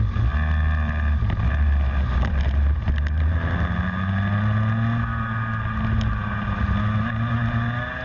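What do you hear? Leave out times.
Onboard sound of a Minimax racing kart's single-cylinder two-stroke engine.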